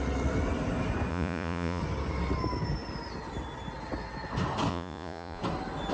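Caterpillar 992C wheel loader working: a heavy diesel rumble with thin high squealing tones that drift in pitch. There are a few sharp knocks around four and a half seconds in as the raised bucket loads a truck.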